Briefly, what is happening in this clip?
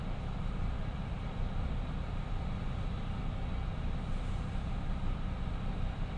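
Twin Niigata DMF13HS diesel engines of a KiHa 54 railcar idling steadily while the car stands still, heard inside the passenger cabin as an even low hum.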